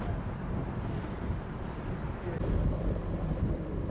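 Wind buffeting the microphone on a moving boat, over the steady sound of the boat's motor and the water. The low rumble grows louder about two and a half seconds in.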